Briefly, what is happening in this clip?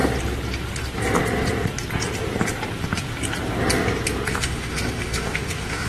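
A chihuahua licking and chewing peanut butter, faint quick wet clicks and smacks of its tongue and mouth, going on rapidly and irregularly.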